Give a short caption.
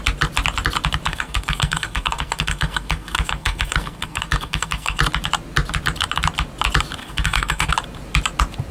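Typing on a modded CIY X77 mechanical keyboard, run without its shroud, with Gateron Milky Black linear switches and Idobao Black Sakura DSA keycaps: a fast, steady run of key clacks with a couple of short pauses.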